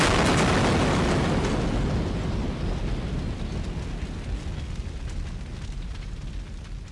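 A sudden loud boom, like an explosion effect, followed by a long rumbling tail that slowly fades away over several seconds.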